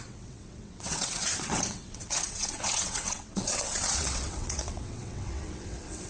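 Product packaging being handled: a plastic bag and a small cardboard box crinkling and tapping in a quick run of crackles that starts just over half a second in and stops about four and a half seconds in.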